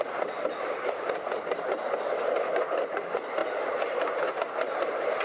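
Small narrow-gauge tramway train running along the line, heard from inside an open-sided coach: a steady running noise of wheels and coach with faint ticks through it.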